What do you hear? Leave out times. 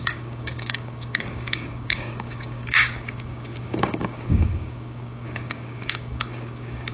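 Scattered small plastic clicks and taps of a fingertip pulse oximeter being handled as its batteries are put in and its clip and battery cover closed, over a steady low hum.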